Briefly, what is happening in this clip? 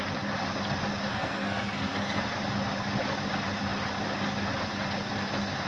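Zoppas POG 65 X washing machine in a wash cycle: its brushed motor turns the drum through the water with a steady hum and splashing.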